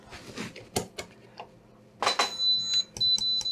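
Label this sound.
multimeter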